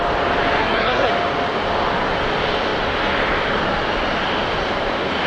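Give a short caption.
ANA Boeing 767-300ER jet engines through touchdown and landing roll: a loud, steady jet noise that swells and fades several times.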